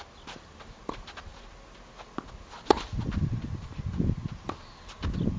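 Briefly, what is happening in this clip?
Tennis rally.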